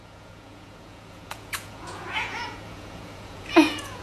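A British Shorthair (British Blue) cat meowing: after two faint clicks comes a soft short meow about two seconds in, then a louder meow near the end.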